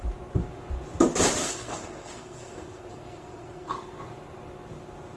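Quick running footsteps on a carpeted floor, about six footfalls, then a heavier thud and a rush of noise about a second in as a child lands a front handspring attempt.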